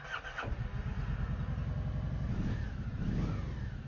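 Kawasaki Vulcan 1700 Vaquero's 1700cc V-twin cranking on the electric starter and catching under a second in, then running with a pulsing beat. The revs rise and fall once about three seconds in.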